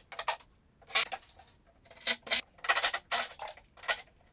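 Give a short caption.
Power drill run in many short trigger bursts.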